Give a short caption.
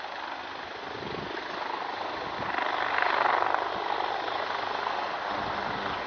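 Airliner engines running loud and steady as an aircraft passes close by.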